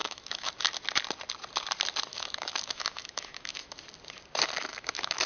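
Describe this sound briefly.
Foil wrapper of a Pokémon EX Sandstorm booster pack crinkling as it is handled and torn open.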